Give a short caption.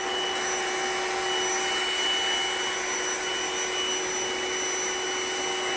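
Trifo Lucy robot vacuum cleaner running steadily on maximum suction.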